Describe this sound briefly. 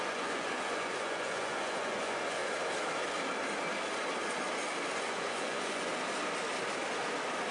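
A freight train of empty container flat wagons rolling past on the rails: a loud, steady rumble and rattle of wheels and wagons, with a steady high-pitched ringing running through it.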